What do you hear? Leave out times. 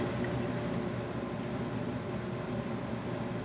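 Beer poured from a bottle into a glass.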